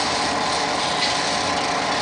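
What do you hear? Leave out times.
Manual chain hoists being hauled by hand: chains rattling and ratcheting through the hoist blocks without pause, over a faint steady machine hum.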